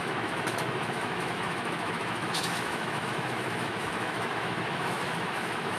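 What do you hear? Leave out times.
Steady background noise, an even hiss and hum, with a few faint clicks and one sharp click late on.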